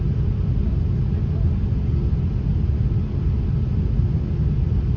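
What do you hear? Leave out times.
Airliner cabin noise on the ground: a steady low rumble of the jet engines at idle and the cabin air, holding at an even level.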